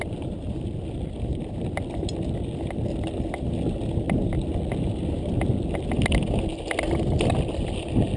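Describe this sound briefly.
Mountain bike rolling over a loose gravel track: tyres crunching and the bike and camera mount rattling with many small knocks, over a steady rush of wind on the microphone.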